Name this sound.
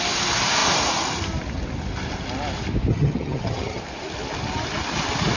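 fountain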